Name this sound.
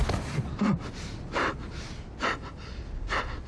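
breathing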